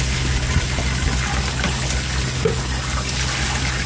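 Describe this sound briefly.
Water running from a tap and splashing over the rim of a basin while vegetables and fruit are rinsed by hand.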